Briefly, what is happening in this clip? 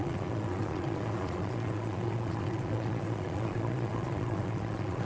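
Reef aquarium's water circulation running: a steady trickle and pour of water, with a constant low hum underneath.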